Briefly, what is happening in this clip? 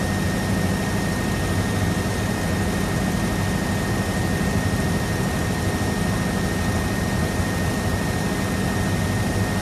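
Helicopter in flight: a steady engine and rotor drone with a constant high whine over it, unchanging throughout.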